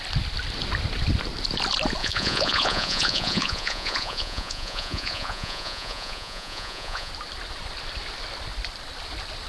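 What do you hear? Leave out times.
Shallow river water rippling and lapping close to the microphone.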